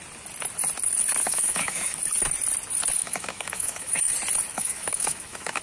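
Steel chain links clinking and rattling in the hand, with irregular sharp clicks and, from about a second in, a loud high jingling hiss, along with light splashing of muddy water.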